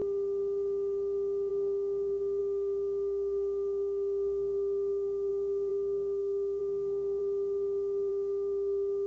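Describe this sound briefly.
Television test-pattern tone.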